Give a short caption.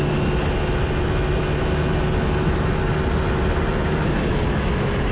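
Small motor scooter's engine running steadily at cruising speed, with loud wind rush over the microphone.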